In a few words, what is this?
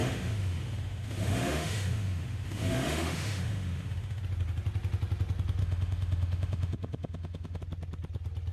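motorcycle engine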